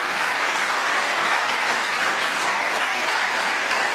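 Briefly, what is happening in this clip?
An audience applauding: many people clapping at once, steady in level.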